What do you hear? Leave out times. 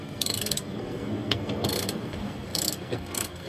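Socket ratchet wrench clicking in repeated short bursts as it is worked back and forth, undoing the bolts that hold a car's door mirror to the door.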